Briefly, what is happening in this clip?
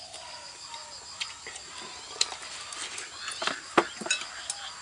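Eating at a table: chopsticks clicking against porcelain bowls, with chewing and faint low murmurs, a few sharp clicks standing out. A steady high thin tone runs underneath.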